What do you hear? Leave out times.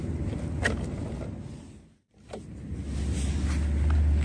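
A steady low rumble with a few sharp clicks and knocks from a hand-held camera being moved about.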